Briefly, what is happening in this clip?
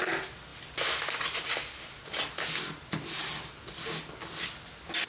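Thin textured wrapping paper rustling as it is folded into a strip and smoothed flat on a table: a string of short crinkles.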